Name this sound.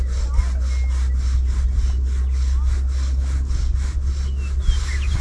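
fly line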